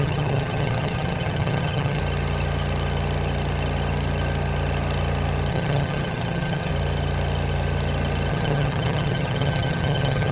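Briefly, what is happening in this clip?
Old Vermeer stump grinder's engine running at a steady, unchanging speed.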